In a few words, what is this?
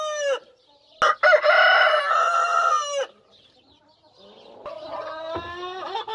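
chicken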